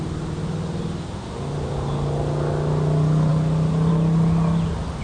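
A low droning hum with a steady pitch that drops slightly after about a second and a half, grows louder, and stops about four and a half seconds in, over a faint steady outdoor hiss.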